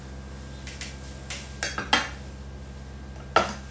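Metal cake server and knife clinking against ceramic tableware as they are set down. There are a few light clinks around the middle and one sharp clink near the end.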